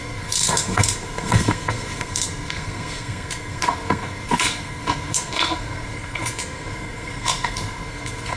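Scattered clicks and light metallic taps of a hand wrench working the lower nuts of a Honda Grom's handlebar clamp. Two sharper knocks come about a second and one and a half seconds in, then irregular softer ticks.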